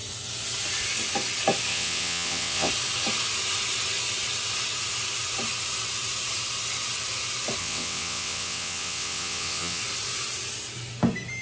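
Food sizzling loudly on the Ninja Foodi AG301 grill's hot grill plate, a steady hiss with scattered sharp pops and crackles. Near the end the sizzle fades, a single sharp click sounds, and a low steady hum remains.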